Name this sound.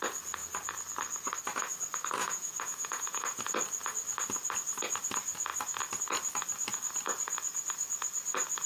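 radio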